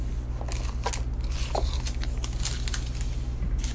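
Scratchy rustling and clicking of a trading card being handled and slid into a clear plastic penny sleeve, over a steady low hum.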